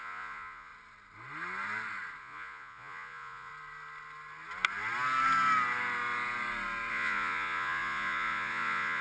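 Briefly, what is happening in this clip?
Ski-Doo 600 HO two-stroke snowmobile engine held at high revs while plowing through deep powder, its pitch wavering with the load.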